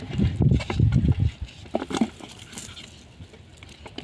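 Scattered soft thuds and rustles of a cast net being handled as small fish are picked out of the mesh, with a few light clicks around two seconds in. Busiest in the first second and a half, then quieter.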